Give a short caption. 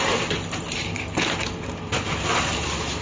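Groceries being unpacked from a shopping bag: plastic packaging crinkling and rustling, with sharp irregular knocks as packaged items are set down on a hard countertop.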